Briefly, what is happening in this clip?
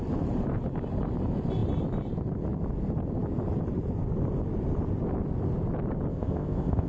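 Yamaha motor scooter cruising at around 40–50 km/h: steady engine and road noise under wind rushing over the microphone, with no pauses.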